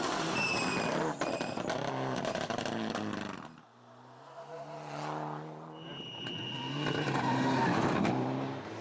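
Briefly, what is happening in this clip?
Rally car engines revving hard, rising in pitch and dropping back through gear changes over several passes, with tyre and gravel noise as the cars slide through gravel corners.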